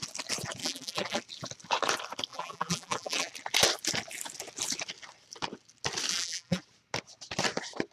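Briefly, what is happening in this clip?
Plastic shrink wrap being torn and crumpled off sealed boxes of trading cards: irregular crinkling rips with sharp crackles, broken by short pauses.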